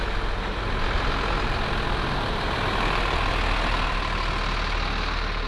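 Horse lorry's diesel engine running as the truck pulls away, growing gradually fainter as it drives off.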